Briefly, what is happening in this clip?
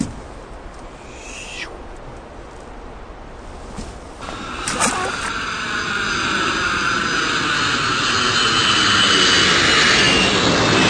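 An aircraft passing overhead.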